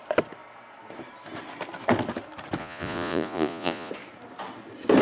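Handling noise from a shrink-wrapped cardboard box of baseball cards being lifted and set on a table: a series of short knocks and taps, with a louder, longer noise near the end.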